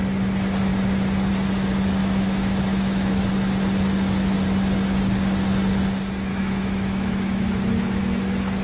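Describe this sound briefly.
Steady hum and rush of an Embraer E190 airliner's cabin air conditioning at the gate, with a constant low drone and a couple of faint clicks.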